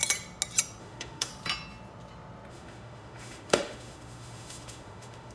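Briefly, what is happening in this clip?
Ceramic plate and bowl clinking and knocking as a silicone spatula scrapes tomato sauce off the plate into the bowl.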